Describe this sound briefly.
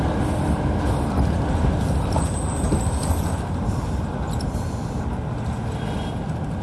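2006 Hyundai Aero City 540 city bus running, a steady low engine and road rumble heard from inside the bus.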